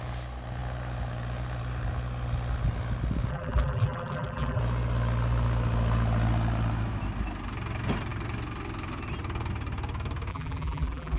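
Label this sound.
tractor engine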